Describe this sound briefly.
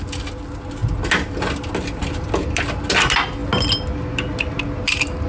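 Hand tools clicking, tapping and scraping on the steel of a Jeep frame rail as a freshly plasma-cut section is worked loose.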